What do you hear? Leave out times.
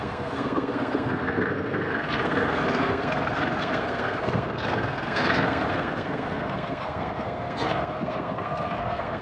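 GasGas ES700's single-cylinder four-stroke engine running while ridden off-road, its note rising and falling with the throttle, with frequent short knocks and clicks.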